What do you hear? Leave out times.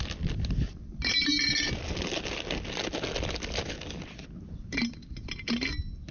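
Ice cubes clinking and rattling against a stainless steel vacuum flask as they are put into it from a plastic bag, in several bursts.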